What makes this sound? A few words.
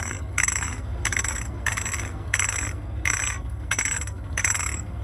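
glass bottles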